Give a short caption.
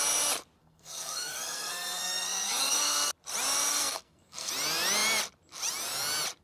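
Power drill boring small holes through a heater deflector, run in about eight short spurts. Its motor whine climbs as it spins up and drops away each time the trigger is released, and the last spurt is the loudest.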